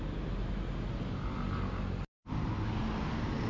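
Steady city street traffic noise. About two seconds in it cuts out for an instant, then comes back as steady road and traffic noise heard from a moving bicycle.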